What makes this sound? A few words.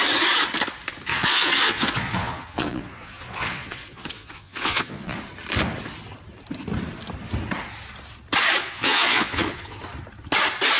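packing tape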